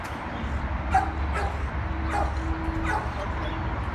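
A dog barking: about five short, sharp barks spaced unevenly, over a steady low rumble.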